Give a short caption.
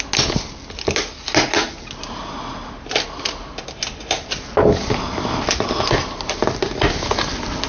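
Seal stickers being picked at and peeled off a cardboard product box: irregular crinkling and tearing with sharp scratchy clicks.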